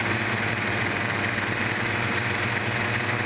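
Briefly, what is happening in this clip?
The six brushless motors and propellers of a Y6 coaxial multirotor running in flight, a steady buzzing whine heard close up from a camera hardmounted to the landing gear.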